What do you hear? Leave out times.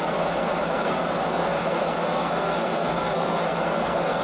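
Heavy engine of an SM2 snow-removal train running steadily, with a constant low hum, slowly growing louder.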